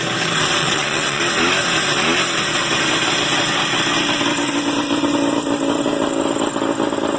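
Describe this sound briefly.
Ariens Arrow 340 vintage snowmobile's two-stroke engine starting on the key and running as the sled is ridden.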